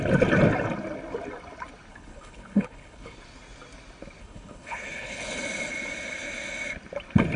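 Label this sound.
scuba regulator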